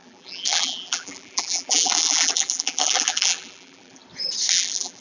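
Pringles chips rattling and clattering in their can as it is tipped and shaken: a dense run of quick clicks lasting about a second and a half, with a few single knocks before and after.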